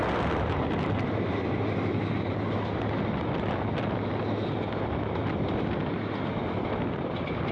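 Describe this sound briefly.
Heavy wind buffeting the microphone of a phone carried on a motorbike riding at speed, mixed with the running noise of a passenger train alongside.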